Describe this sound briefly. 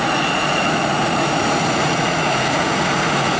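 Airbus A319-112's CFM56-5B turbofan engines at taxi idle: a steady jet whine and rush with a thin high tone above it.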